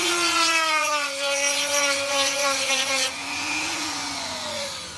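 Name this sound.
rotary tool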